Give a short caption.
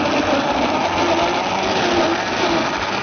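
Countertop blender running, blending ice cubes, strawberries and milk into a smoothie.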